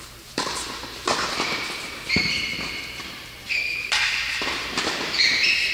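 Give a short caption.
Tennis rally.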